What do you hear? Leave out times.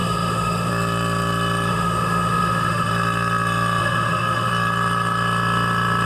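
Electric vacuum pump running steadily with a constant hum, pulling a vacuum on a chamber holding a glass of water.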